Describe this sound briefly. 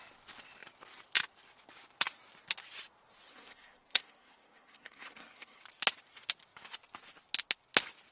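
Dry twigs and thin branches being snapped by hand for kindling: a dozen or more sharp cracks at irregular intervals.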